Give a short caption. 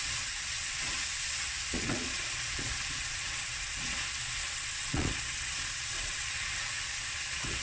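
Boerewors sausage, red onion and jalapeños sizzling steadily in a hot pan with hot sauce and chutney just added.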